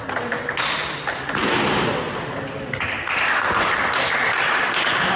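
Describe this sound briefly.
Table tennis ball clicking off the paddles and the table during a rally: irregular sharp ticks, each with a short echo off the hall walls.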